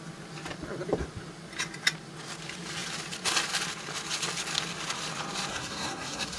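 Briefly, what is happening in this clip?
Paper towel rustling and crinkling in a hand.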